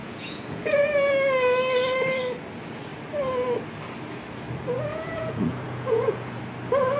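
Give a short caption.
A sedated dog whimpering and crying again and again in high, wavering whines during ear-cropping surgery.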